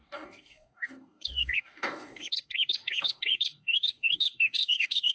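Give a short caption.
Sooty-headed bulbul (kutilang) singing in full voice: three long bouts of rapid chirping notes, separated by short pauses.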